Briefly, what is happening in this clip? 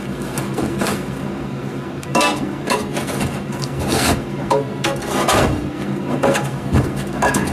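The steel seat pan of a John Deere 2720 tractor seat clunking and scraping on a steel workbench while its glued-on vinyl cushion is pried and torn off. Irregular knocks and clatter run throughout over a steady low hum.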